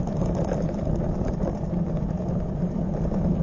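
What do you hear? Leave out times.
Mountain bike rolling fast over a loose gravel and stone track: continuous rumble and rattle of the tyres and frame over the stones, with a steady low drone.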